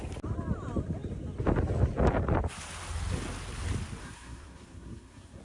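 Wind buffeting the microphone over a low rumble, as from a moving vehicle, in gusty surges; about two and a half seconds in it drops suddenly to a quieter, steady wind hiss.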